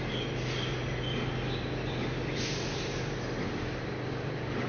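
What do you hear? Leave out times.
Steady machinery hum in a precast concrete works: a strong low drone under a broad noise.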